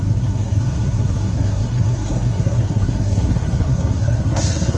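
An engine running steadily at low revs, a low even rumble. One short sharp click comes near the end.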